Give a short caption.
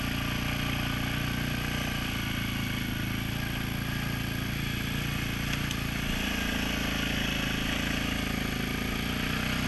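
Suzuki King Quad 750 ATV on a rubber track kit, its single-cylinder engine running steadily while riding.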